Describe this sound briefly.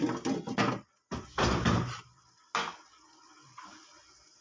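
Clatter of cooking in a wok of frying chicken livers.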